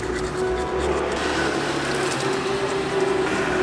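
A manual toothbrush scrubbing teeth, a steady scratchy hiss, with a low rumble of street traffic underneath.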